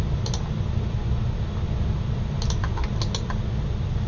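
Computer mouse clicking: a few short separate clicks, each a quick press and release, one about half a second in and three close together around three seconds, over a steady low hum.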